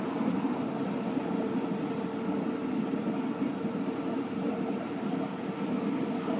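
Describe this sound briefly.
Ride-on 7¼-inch gauge model SD40-2 diesel locomotive running along the track, heard from on board: a steady mechanical drone with a constant whine.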